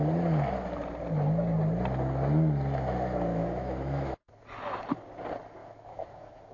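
An off-road SUV's engine revving up and falling back several times as it works through mud. After an abrupt cut it is much quieter, with a few scattered knocks and clicks.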